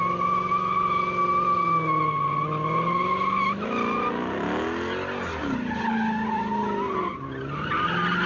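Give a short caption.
Car doing donuts: the engine is held at high revs while the tyres squeal in one steady high note.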